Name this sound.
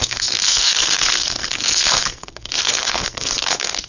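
card pack wrapper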